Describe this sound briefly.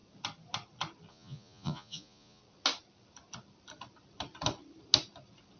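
Irregular small clicks and taps from hands handling the plastic and metal parts of an opened DVD player and its tools.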